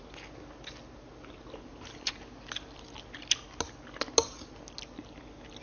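Close-up chewing of instant noodles by people eating: irregular soft mouth clicks and smacks, with a few sharper ones between about two and four and a half seconds in.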